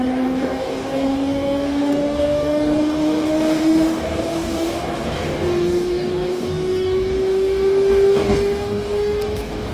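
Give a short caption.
Hankyu electric commuter train accelerating, heard from inside the passenger car.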